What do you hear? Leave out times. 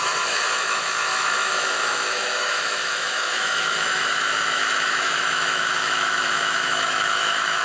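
DeWalt corded jigsaw running steadily with a laminate blade, cutting through a laminate countertop from its particleboard underside.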